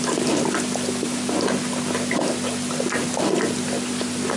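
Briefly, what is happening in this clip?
Wet mouth sounds of a Greater Swiss Mountain Dog mother licking her newborn puppies while they nurse.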